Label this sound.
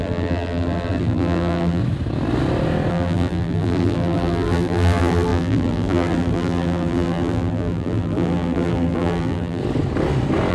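motorcycle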